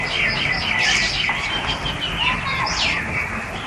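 Small birds chirping: many short, overlapping high calls and quick falling notes, over a steady low rumble.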